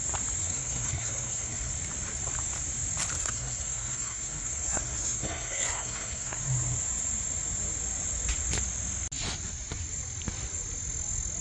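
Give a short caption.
Insects trilling steadily in a continuous high-pitched chorus.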